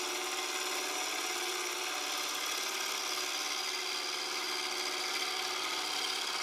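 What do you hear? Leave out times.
A bowl gouge cutting a very dry elm bowl blank spinning on a wood lathe at about 1,000 RPM: a steady shearing hiss of the cut over the lathe motor's hum, starting abruptly just after the opening. The cut is truing the blank, bringing it almost round.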